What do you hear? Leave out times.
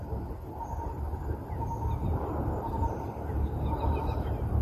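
Birds calling outdoors.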